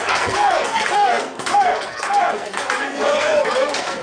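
Wrestling crowd shouting and clapping, with high voices calling out in a quick repeated rhythm about twice a second.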